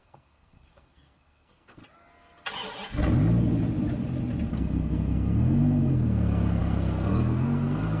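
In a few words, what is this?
car engine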